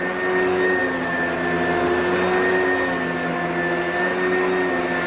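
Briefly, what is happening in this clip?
Oreck upright vacuum cleaner running steadily with a whining motor.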